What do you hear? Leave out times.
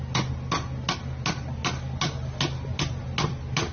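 A knife chopping fish on a wooden board.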